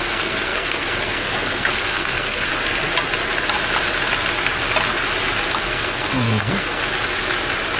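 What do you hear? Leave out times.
Ribeye and striploin steaks sizzling steadily in two pans, one of them in butter with garlic cloves and rosemary being basted with a spoon.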